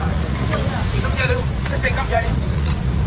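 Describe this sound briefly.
Indistinct chatter of shoppers and vendors crowding a market stall, with scattered short bits of talk over a steady low rumble.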